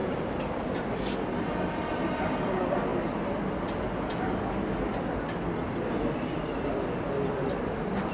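Steady ambient noise with indistinct background voices, and two short high chirps, one about seven seconds in.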